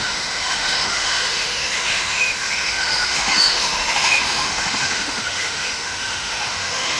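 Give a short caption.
Intermodal container freight train passing close by at speed.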